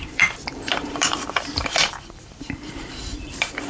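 Light wooden clicks and taps as the parts of a hand-made wooden toy vehicle and its wooden screw are handled and set down. There are several sharp taps in the first two seconds, then quieter handling with a few faint ticks.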